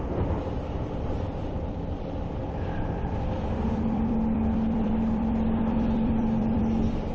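Kawasaki Heavy Industries C151 metro train running, heard inside the car: a steady rumble of wheels and running gear. A steady hum joins it about three and a half seconds in and stops about three seconds later.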